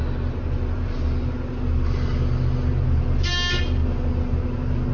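ThyssenKrupp hydraulic elevator rising between floors, its pump motor running with a steady low hum and a faint constant tone. A short chime rings once a little past halfway.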